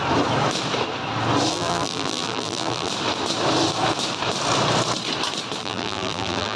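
T-34 tank's V-2 V12 diesel engine running as the tank drives past, with a dense, irregular clatter of its steel tracks.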